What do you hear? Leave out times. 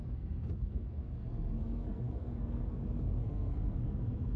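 Steady low rumble of a car driving along a city road, engine and tyre noise heard from inside the cabin.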